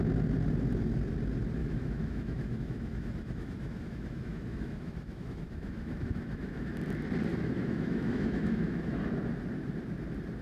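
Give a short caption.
Wind buffeting the nest-box microphone.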